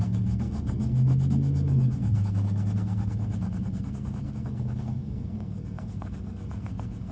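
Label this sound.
colouring on paper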